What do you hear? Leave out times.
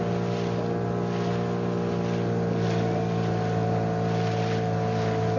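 Outboard engine of a RIB running under way across the bay, its pitch stepping up and down several times as the throttle changes.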